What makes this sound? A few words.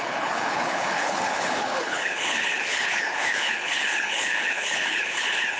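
passenger train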